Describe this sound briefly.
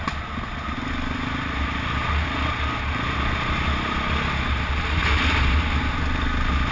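KTM 400 EXC enduro motorcycle's single-cylinder four-stroke engine running while riding a rutted, muddy track, with scattered knocks and clatter from the rough ground.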